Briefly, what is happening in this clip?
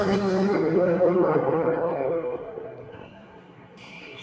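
Men's voices calling out in a large echoing sports hall.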